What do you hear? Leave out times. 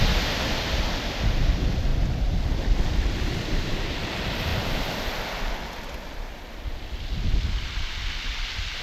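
Sea water washing and lapping at the surface, with wind noise on the microphone.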